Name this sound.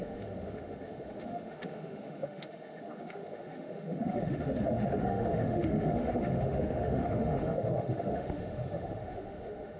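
scuba bubbles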